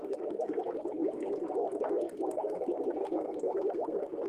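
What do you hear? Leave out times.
Water bubbling steadily in a fish tank: a dense, muffled crackle of many small bubbles that does not let up.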